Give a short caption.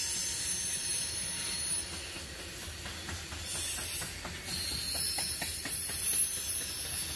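Freight train cars rolling past with a steady low rumble and clatter of wheels on rail.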